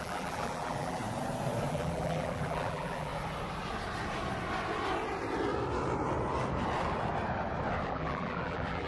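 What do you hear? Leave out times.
Loud, steady aircraft engine noise with slowly sweeping tones.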